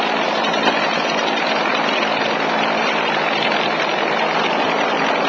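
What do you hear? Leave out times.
Helicopter hovering low and close, its rotor and turbine engine running steadily and loudly.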